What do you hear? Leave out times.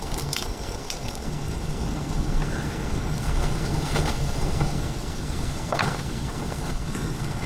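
Cooked banana-leaf wrapping and its twine ties being pulled open by hand: rustling with scattered sharp crackles and snaps, over a steady low hum.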